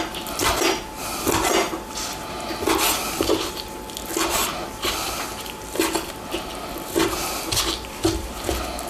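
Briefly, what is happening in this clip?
Chef's knife slicing tender braised beef short ribs on a wooden cutting board, the blade knocking on the board.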